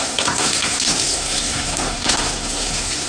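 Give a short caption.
Chopped ginger and garlic sizzling and frying in hot coconut oil in an earthenware chatti while being stirred with a wooden spatula. Throughout there is a steady sizzle, with irregular clicks and scrapes from the spatula against the clay pot.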